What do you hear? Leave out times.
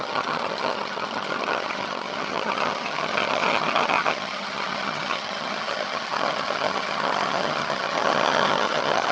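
Model Tobu electric train running along its track and across a metal truss bridge.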